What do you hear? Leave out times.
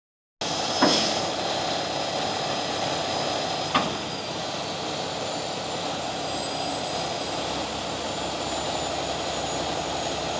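Heavy rotator wrecker's diesel engine running steadily, driving the boom hydraulics as it slowly lifts and rolls a water-loaded tanker trailer.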